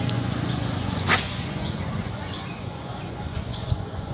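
A small bird chirping in short, evenly repeated calls over a low steady outdoor rumble, with one short, sharp noise about a second in that is the loudest thing heard.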